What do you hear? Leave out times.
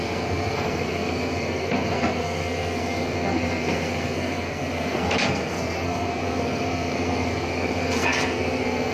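Doosan DX140AF excavator running steadily while its hydraulics raise the boom and grapple.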